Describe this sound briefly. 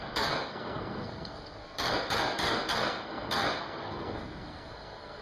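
Pistol shots fired in rapid strings inside an indoor range: three quick shots, a short pause, three more.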